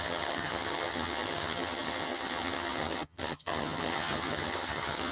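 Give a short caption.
Steady radio static hiss from an S-Box ghost scanner sweeping through radio stations.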